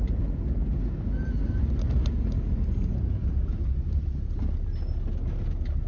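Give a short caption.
A vehicle driving along a concrete road: a steady low rumble of engine and road noise.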